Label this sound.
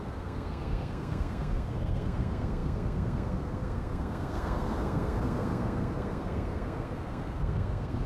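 surf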